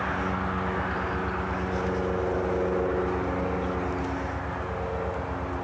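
Diesel locomotive engine running out of sight, a low steady throb with several held tones that shift pitch about two seconds in and again near the end.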